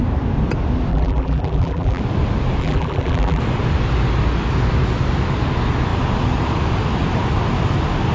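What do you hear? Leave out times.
Steady city street traffic noise, a continuous rush of passing vehicles.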